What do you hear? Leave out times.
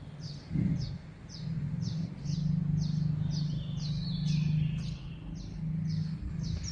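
Birds calling in the early morning.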